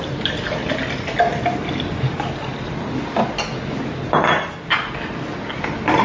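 Cold brew coffee poured from a glass bottle into a mason-jar tumbler, followed by knocks and clinks as the bottle is set down on the granite counter and the creamer bottle is picked up. The loudest knock comes past the middle, and a sharp click comes near the end.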